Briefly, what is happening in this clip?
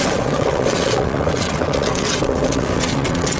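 Irregular metal clicks and scraping of hand tools working on brake-line fittings under a vehicle.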